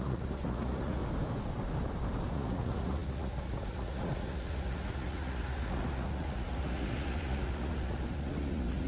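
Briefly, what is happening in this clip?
Wind rushing over the microphone of a camera on a moving bicycle.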